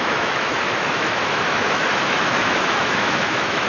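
Spring-fed creek splashing over ice and rock: a steady, even rush of water.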